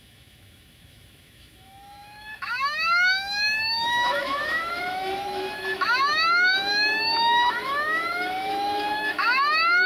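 Siren sounding a repeating rising whoop: each sweep climbs steeply for about a second and a half, then starts over, three times, beginning about two and a half seconds in. A steady lower hum runs beneath it from about four seconds in.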